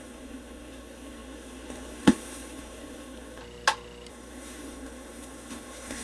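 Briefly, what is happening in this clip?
Steady faint electrical hum with a few sharp, separate clicks.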